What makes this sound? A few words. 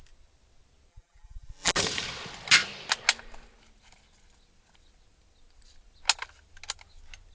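rifle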